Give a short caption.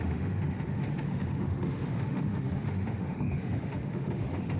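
Schwarzkopf Jet Star roller coaster car climbing the lift: a steady low mechanical drone with a fast, continuous clatter of clicks from the track and lift.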